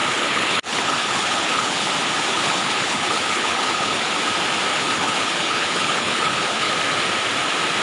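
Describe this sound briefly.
Steady rush of a rocky river's flowing water.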